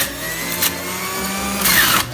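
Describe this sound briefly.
Breville centrifugal juicer's motor running with a steady whine as it shreds green apple pieces, with several sharp crunches as the pieces hit the spinning cutter disc.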